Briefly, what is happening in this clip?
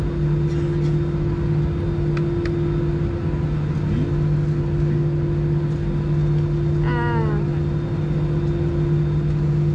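Cabin drone of an Airbus A320 on the ground, its engines at idle: an even hum carrying a steady low tone.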